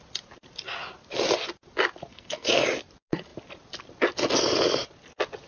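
Close-miked eating of spicy enoki mushrooms in chilli sauce: three drawn-out slurps, with short wet clicks and smacks of chewing between them.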